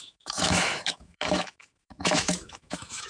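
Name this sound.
raking leaves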